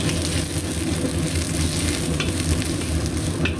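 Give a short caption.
Chopped chillies and garlic sizzling in hot oil in a wok as they are stir-fried, with a wooden spatula stirring and scattered faint taps against the wok.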